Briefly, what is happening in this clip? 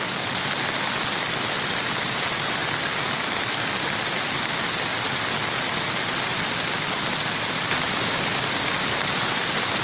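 Heavy rain falling steadily on a camping tarp and shelter: an even hiss.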